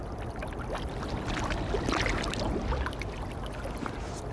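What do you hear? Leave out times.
Swimming-pool water lapping and sloshing softly.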